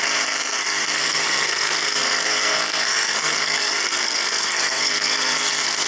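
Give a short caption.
Corded hammer drill boring a hole into a concrete slab.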